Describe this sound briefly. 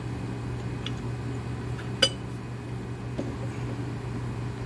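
Sockets and a hand-cranked torque multiplier clinking now and then as they are fitted to a semi truck's wheel lug nuts, over a steady low mechanical hum.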